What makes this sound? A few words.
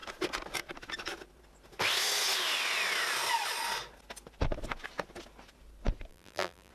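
mitre saw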